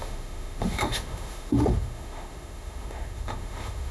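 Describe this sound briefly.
Someone moving over a debris-strewn floor.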